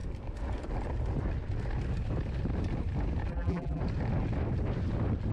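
Wind buffeting the microphone of a handlebar-mounted camera on a mountain bike riding downhill on a dirt trail. The rush gets louder about half a second in as the bike picks up speed, with faint ticks and rattles underneath.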